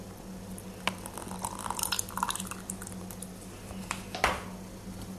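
Kefir pouring from a carton into a bowl of batter: soft dripping and splashing, with a faint click about a second in.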